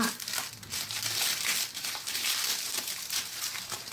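Clear plastic packaging bag crinkling and rustling in irregular crackles as it is handled and a card sheet is slid out of it.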